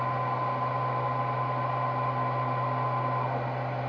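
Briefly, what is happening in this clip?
A CNC milling machine running with a steady low hum and a high, even whine.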